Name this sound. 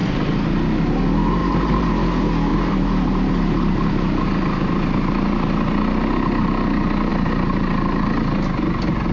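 motorcycle engine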